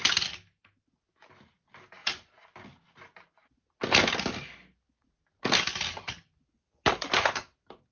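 Hard plastic parts of a Sonic the Hedgehog Giant Eggman Robot toy playset clattering and clacking as it is worked by hand, in about five short loud bursts with softer clicks between.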